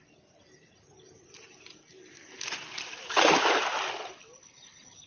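A cast net thrown onto the water. A short rush of noise comes first, then the weighted rim of the net splashes down across the surface for about a second.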